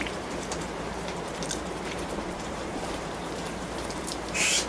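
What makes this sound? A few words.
noodle slurping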